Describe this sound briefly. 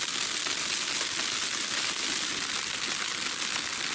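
Falling snow: a steady hiss with many fine, quick ticks as flakes land on the surroundings.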